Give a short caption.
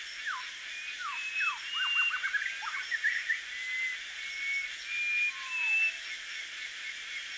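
Tropical rainforest ambience.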